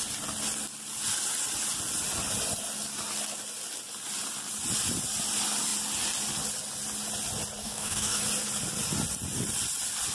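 Hamburger patties sizzling on a gas grill fitted with lava rocks, a steady hiss, as grease drips and flares up in small fires beneath the meat.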